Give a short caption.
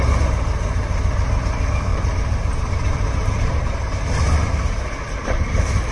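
KamAZ six-wheel-drive truck's V8 diesel engine running steadily at low revs as the truck crawls through meltwater.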